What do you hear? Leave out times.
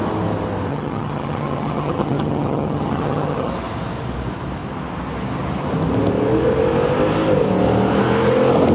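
Road traffic: cars pass by one after another, each engine note swelling and fading.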